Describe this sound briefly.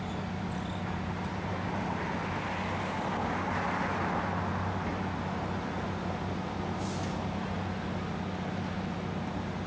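Heavy diesel excavators running steadily while one tears at reinforced concrete, with scattered small cracks and clatters of falling debris.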